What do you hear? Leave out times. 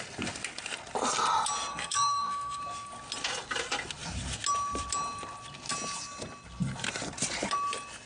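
Metal clinks and clicks of tools and bolts during hand work on an engine's water pump pulley, with rustling of gloved hands.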